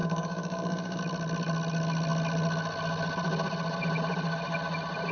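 Wood lathe running with a gouge cutting into the spinning wood blank: a loud steady hum with the rasp of the cut. It breaks off briefly near the end.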